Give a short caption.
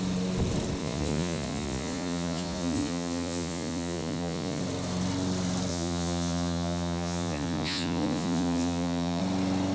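Craftsman walk-behind gas lawn mower running steadily as it is pushed through tall grass, its engine note wavering slightly now and then under the load of the cut.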